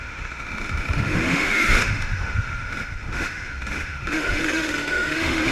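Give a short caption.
Kawasaki KX250 dirt bike engine on the move, revving up and down as it rides through sand.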